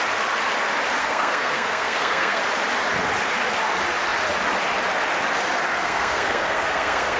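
Large crowd applauding steadily in a gymnasium hall.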